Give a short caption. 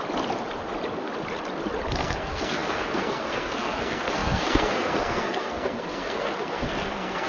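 Fast, shallow river current rushing steadily close to the microphone.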